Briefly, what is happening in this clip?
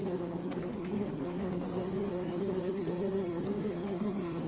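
Mercedes-Benz Actros truck driving, heard from inside the cab: a steady drone of diesel engine and road noise.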